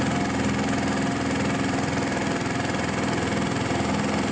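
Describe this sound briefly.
Seven-horsepower air-cooled engine of a Mud Skipper surface-drive mud motor, running steadily while it pushes a jon boat along under way.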